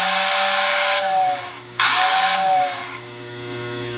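Postwar Lionel whistle tender's motor-driven air whistle blowing: a breathy two-tone hoot that cuts off about one and a half seconds in with its pitch sagging, then a second, shorter blast about two seconds in. A steady electrical hum sounds under and after the blasts.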